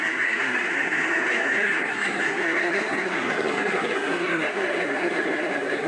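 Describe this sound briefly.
Lionel O gauge model trains running on three-rail track, giving a steady rumble of wheels and motors as a steam locomotive and its train pass close by.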